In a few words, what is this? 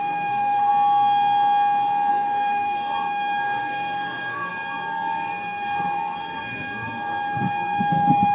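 warning siren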